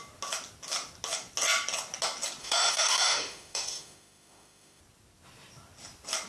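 A spoon clinking and scraping against a glass mixing bowl as glue and starch solution are stirred into slime that is starting to come together. The knocks come in quick runs, some with a brief ring, stop for about a second and a half past the middle, then start again.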